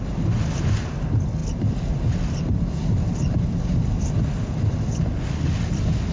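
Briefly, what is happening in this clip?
Hurricane-force wind gusting against the microphone, a heavy, fluttering low rumble.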